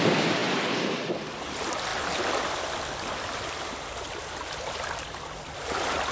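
Waves washing on a beach, with wind on the microphone; about one and a half seconds in it drops to a quieter, gentle wash of small waves at the shoreline.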